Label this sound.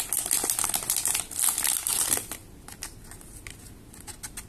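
plastic wrapper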